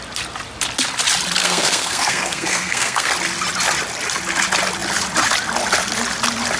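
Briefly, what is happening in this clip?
A mesh hand net loaded with catch is dunked and hauled up in river water over and over, with water splashing and pouring out through the mesh.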